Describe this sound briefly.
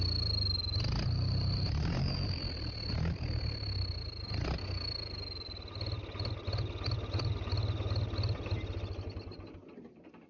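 Mahindra tractor diesel engine running with a turbo-sound whistle fitted in its exhaust pipe.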